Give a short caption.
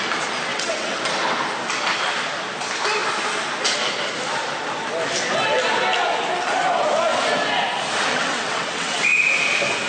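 Ice hockey play in an echoing indoor rink: skates on the ice, sticks and puck knocking against each other and the boards, and players and spectators calling out.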